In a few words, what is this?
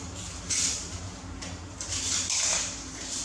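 food crunching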